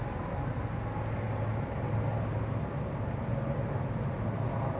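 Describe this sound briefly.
Steady low rumble of distant motor noise.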